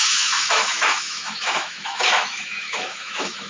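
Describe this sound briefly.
Corded electric drill running.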